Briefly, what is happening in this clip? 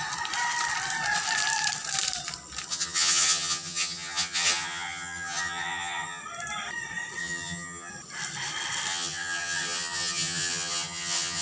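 Chickens clucking and a rooster crowing, in repeated calls with quieter gaps between spells.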